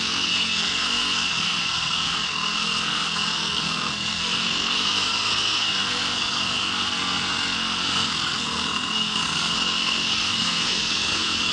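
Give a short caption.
Off-road vehicle engine running steadily while under way.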